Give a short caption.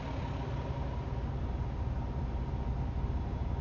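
International 7600 plow truck's diesel engine idling steadily.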